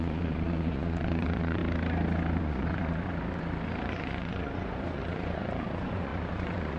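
A helicopter's rotor beating steadily over its engine noise, with a continuous rushing wash.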